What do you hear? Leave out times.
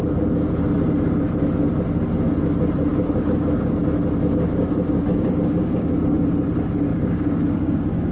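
LG front-load washing machine running with a loud, steady mechanical drone, a constant low hum that holds its pitch.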